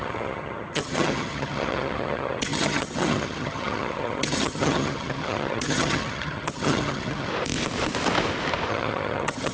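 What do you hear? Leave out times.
WECO Shinobi firework battery (cake) firing shot after shot.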